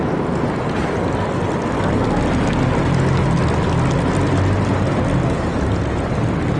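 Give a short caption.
A vehicle passing by.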